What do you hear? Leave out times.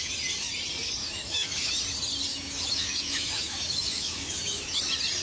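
Many birds chattering at once: a dense, unbroken tangle of short shrill chirps and squeaks.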